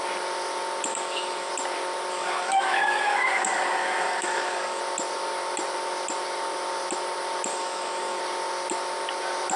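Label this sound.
computer mouse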